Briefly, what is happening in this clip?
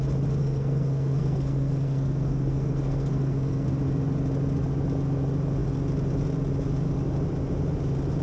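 Helicopter engine and rotor running steadily with a loud low hum.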